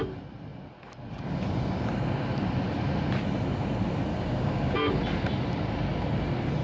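Steady engine and road rumble heard from inside a moving car, with two short vehicle-horn toots: one right at the start and one about four and a half seconds in.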